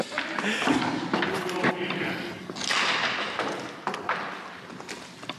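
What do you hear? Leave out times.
Hockey stick knocking and scraping on a worn wooden gym floor: a string of irregular thuds and knocks in a large empty hall, with voices and laughter in between.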